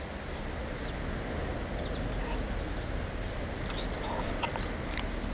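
Steady low outdoor background rumble, with a few brief high chirps and two or three sharp clicks about three and a half to four and a half seconds in.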